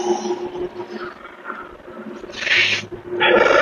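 A man breathing hard through glute bridges with a cloth slide, with two loud, hissing exhales in the second half, over a faint steady hum.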